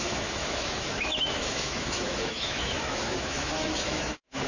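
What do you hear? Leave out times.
Yellow-vented bulbul singing.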